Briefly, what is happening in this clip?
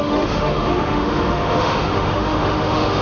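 Car engine and tyre noise heard from inside the cabin while driving, a steady low drone.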